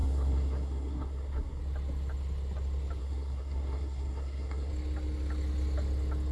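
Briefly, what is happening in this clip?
Scania R410's diesel engine idling steadily.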